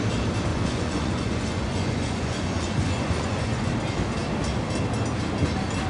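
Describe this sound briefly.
Freight train of tank cars rolling past with a steady rumble of wheels on the rails.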